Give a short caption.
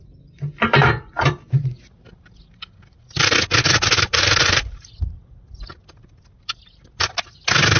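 Hands-on work with metal hardware and tools: scattered knocks, clinks and scraping.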